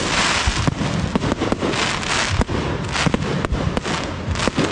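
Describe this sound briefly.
Fireworks display: aerial shells launching and bursting in quick succession, with many sharp bangs, some overlapping, and crackling between them.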